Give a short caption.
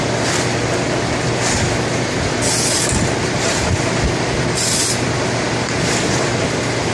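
Aerosol spray-paint can hissing in bursts.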